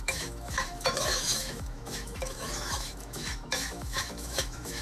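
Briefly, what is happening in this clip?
A metal slotted spoon stirring and scraping rice around a nonstick pan, the grains sizzling as they fry in hot oil with onion and curry powder. Irregular knocks and scrapes of the spoon against the pan over a steady sizzle.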